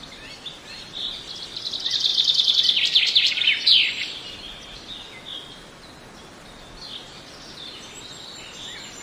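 Birds calling over a steady background hiss: scattered faint high chirps, and a loud rapid trill about one and a half seconds in that lasts about two seconds before ending abruptly.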